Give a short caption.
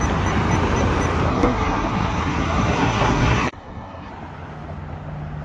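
Steady road traffic noise from cars passing on a city street below.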